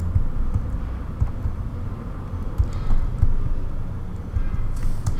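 Computer keyboard keys being pressed: a few scattered, irregular clicks and taps.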